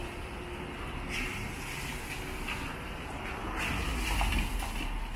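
City traffic on a rain-soaked street: cars passing over wet asphalt with a steady tyre hiss and low engine rumble, swelling as a car goes by about three and a half seconds in.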